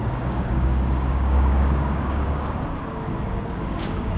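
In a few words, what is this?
traffic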